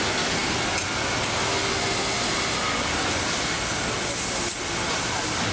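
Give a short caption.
Industrial sewing machines running on a garment factory floor: a loud, steady hiss.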